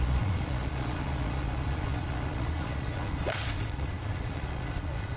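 A golf iron swung at a teed ball about three and a half seconds in: one quick swish of the club ending in the sharp click of contact.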